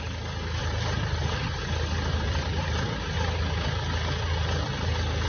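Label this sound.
combine harvester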